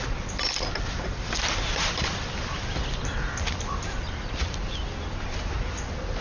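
Footsteps swishing and crunching through long grass, a few irregular steps with the loudest a little under a second in and around two seconds in, over a quiet outdoor background with a few faint bird chirps.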